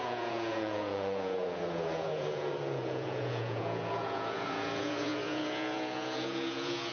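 MotoGP racing motorcycle engine with its pitch falling for about four seconds as it slows, then rising again as it accelerates.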